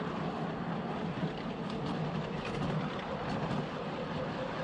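Miniature ride-on train running along the track: a steady rumble of wheels on rails.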